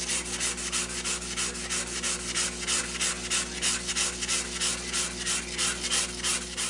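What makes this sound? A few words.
sandpaper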